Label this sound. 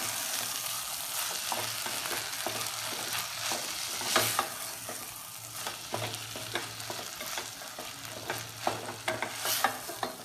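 stirring spatula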